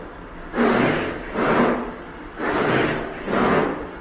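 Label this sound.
swish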